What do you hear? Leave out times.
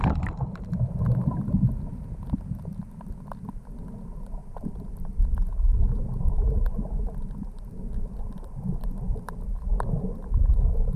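Underwater crackle of many small sharp clicks, taken for crayfish sounds, over low surging water noise.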